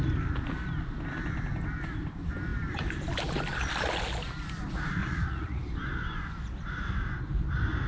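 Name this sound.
crow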